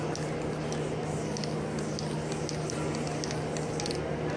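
Aerosol spray paint can spraying onto a canvas, with scattered short clicks and a louder short sound near the end.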